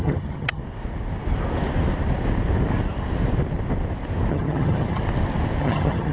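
Wind buffeting a helmet-mounted camera's microphone as a downhill mountain bike runs fast down a dirt singletrack, with steady tyre rumble and rattle over the ground. A sharp click comes just under a second in.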